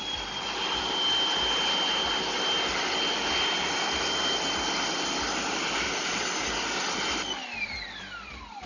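Kärcher pressure washer spraying, its motor holding a steady high whine over the hiss of the water jet. About seven and a half seconds in the trigger is released and the whine falls away as the motor spins down.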